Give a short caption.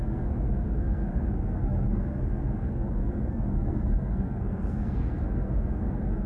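Steady low road and tyre rumble heard inside the cabin of a BMW i4 M50 electric car cruising along an open road.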